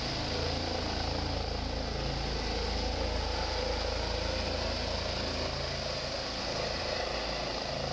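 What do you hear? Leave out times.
Rescue helicopter flying low as it comes in to land: steady rotor and turbine noise with a low thrum and a thin high whine.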